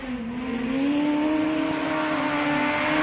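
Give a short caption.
Rally cars on a gravel stage at full throttle, engines revving high, the pitch climbing and dropping as they shift gears and come closer. Several separate cars in short clips, each cut off abruptly.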